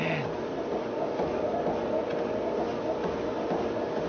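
Motorized treadmill running at speed and incline, its belt and motor making a steady mechanical noise under a man's repeated footfalls. There is a brief vocal sound just after the start.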